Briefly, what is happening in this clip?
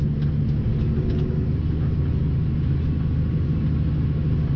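Tractor engine running steadily, heard from inside the cab, its low drone shifting slightly in pitch now and then. Faint scattered clicks sound over it.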